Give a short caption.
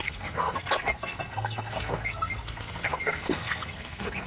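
A flock of chickens and chicks clucking and cheeping as they feed, over a patter of small clicks.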